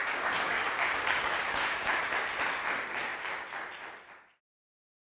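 Audience applauding, many hands clapping at once; the applause eases off slightly and then cuts off abruptly about four seconds in.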